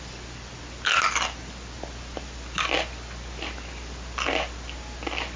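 Jalapeño pepper bitten with a loud crunch about half a second in, then chewed with a few softer crunches.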